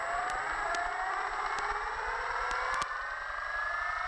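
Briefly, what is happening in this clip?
Electric motor and main rotor of a T-Rex 700 RC helicopter spooling up.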